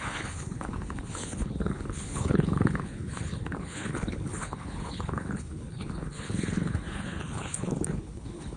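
Domestic cat purring close up: a low rumble that swells and eases with each breath, about once a second.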